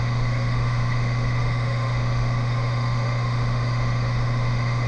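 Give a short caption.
Electric circulation pump of a homemade biodiesel processor running steadily with a strong hum, pumping waste canola oil through the heater tank to even out its temperature before the reaction.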